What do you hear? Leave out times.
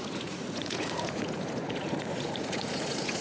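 Wood cooking fire crackling and popping.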